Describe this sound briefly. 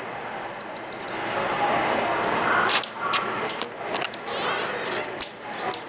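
Common marmoset calling: a string of very high-pitched calls, with short sharp chirps, brief whistles that slide up or down, and several rapid trills of quick repeated notes.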